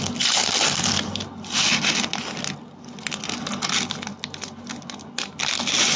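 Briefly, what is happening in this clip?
Clear plastic wrapper of a pressed military dry ration bar crinkling and tearing as it is peeled open, in several bursts with quiet gaps. A few short, sharp crunches as pieces of the dry bar are broken off.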